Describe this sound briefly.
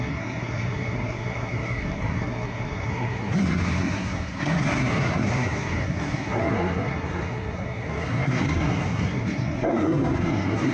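Container gantry crane machinery running steadily as its spreader is lowered into a ship's cargo hold.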